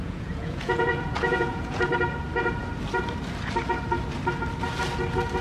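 Newborn macaque crying: a rapid, irregular string of short, high-pitched distress calls starting about half a second in, over a steady low rumble of wind noise.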